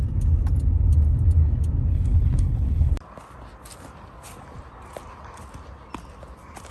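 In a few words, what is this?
car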